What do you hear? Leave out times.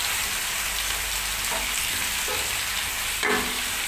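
Cabbage, zucchini and red bell pepper sizzling steadily in a stainless steel pan over a gas flame while being stirred with a wooden spoon.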